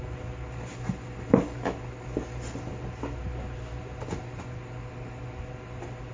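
Golden retriever chewing and tearing at a cardboard tissue box: scattered short crackles and snaps of cardboard, the loudest about one and a half seconds in, over a steady low hum.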